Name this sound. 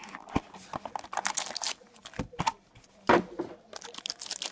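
plastic wrapper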